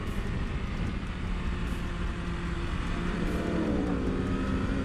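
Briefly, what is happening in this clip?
Sport motorcycle engine running at road speed, heard from on board with heavy wind and road rush; its pitch dips and climbs a few times.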